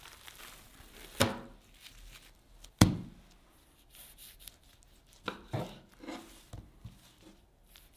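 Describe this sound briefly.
A kitchen knife cutting through a nori-wrapped sushi roll onto a plastic cutting board: a dozen or so sharp chops at irregular intervals. Before that comes a soft, faint crinkling of hands handling the filling and roll.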